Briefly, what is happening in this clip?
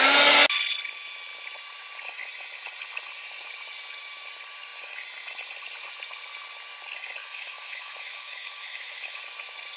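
Handheld heat gun blowing steadily over wet acrylic paint to dry a sponged layer, in sped-up footage.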